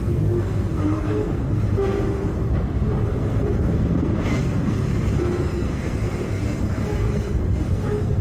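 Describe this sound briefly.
Loaded double-stack container freight train rolling along: a steady rumble of wheels on rail, with short squeaks and a few sharp metallic clanks.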